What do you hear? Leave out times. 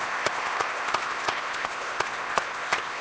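Large audience applauding.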